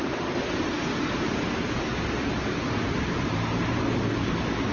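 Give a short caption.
Steady hiss of heavy rain pouring onto a wet city street, with a low rumble of traffic underneath.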